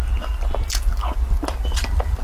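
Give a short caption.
Close-miked eating of soft cream cake.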